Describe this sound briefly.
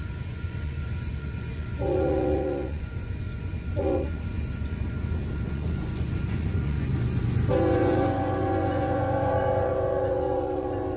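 Freight train rolling past with a steady low rumble of cars on the rails, while an approaching diesel locomotive sounds its multi-chime air horn.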